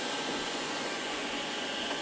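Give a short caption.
Robot vacuum cleaner running steadily.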